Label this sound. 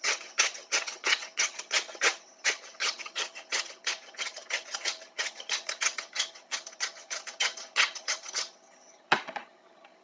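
pepper grinder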